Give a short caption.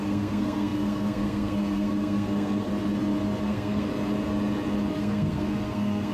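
A disc screen for wet raw material running, its rotating disc shafts and drive giving a steady machine hum with a couple of held tones, while a moving-floor feeder pushes wet sawdust onto the discs.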